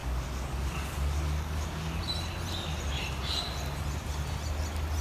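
Outdoor ambience: a steady low hum, with a few short bird chirps around the middle.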